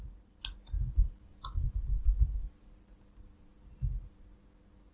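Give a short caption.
Computer keyboard typing and mouse clicks.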